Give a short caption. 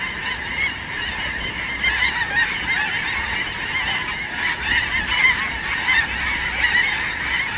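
A huge flock of snow geese calling overhead.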